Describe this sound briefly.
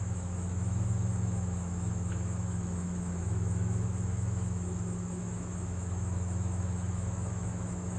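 Crickets trilling steadily in one high, fast-pulsing note, over a low steady hum.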